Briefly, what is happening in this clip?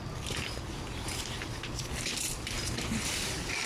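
Leafy garden greens being handled and picked.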